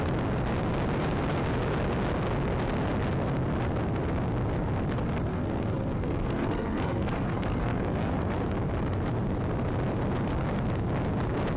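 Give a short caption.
Loud, steady wind noise buffeting the microphone of a motorcycle riding at speed, with engine and road noise underneath.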